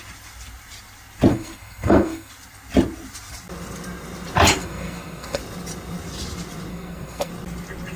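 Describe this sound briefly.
Kitchen knife cutting pineapple rings on a plastic cutting board: a handful of sharp, irregular knocks as the blade strikes the board.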